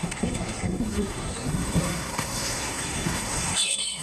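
Steady low rumble of outdoor noise, like an engine running close by.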